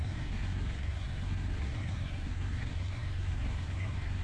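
Beta Marine 28 hp three-cylinder marine diesel idling steadily with an even, rapid low beat, warmed up to running temperature.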